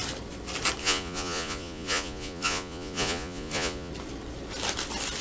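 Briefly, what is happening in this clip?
Hands handling wooden sticks and a small plastic glue bottle on a workbench.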